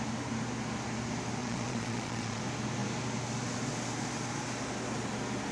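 Paint booth ventilation fans running steadily: a constant rushing whir with a low hum underneath.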